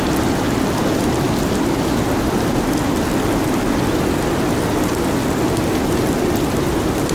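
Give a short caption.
Steady, unbroken rushing noise of a winter-storm ambience, with faint scattered light ticks.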